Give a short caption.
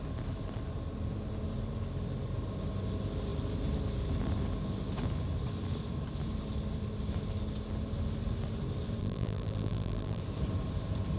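Car driving on a wet street, heard from inside the cabin: a steady low engine and road rumble with a faint even hum.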